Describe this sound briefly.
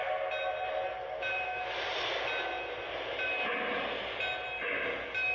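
Lionel O-gauge Western Maryland Shay steam locomotive's onboard sound system.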